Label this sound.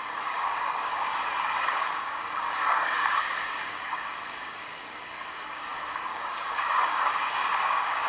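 sea waves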